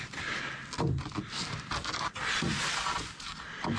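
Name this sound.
cordless drill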